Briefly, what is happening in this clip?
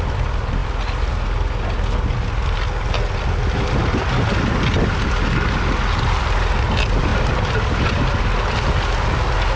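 Massey Ferguson 35X's 2.5-litre three-cylinder diesel engine running steadily while pulling a two-furrow plough through the ground, with wind buffeting the microphone throughout.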